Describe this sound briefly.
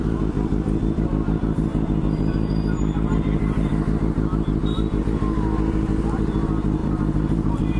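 Benelli 600i inline-four motorcycle engine with a loud exhaust, revved again and again so its pitch rises and falls.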